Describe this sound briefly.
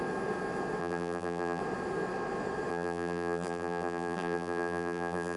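DC TIG welding arc on thin aluminum under helium shielding gas: a steady hissing buzz with a thin high whine.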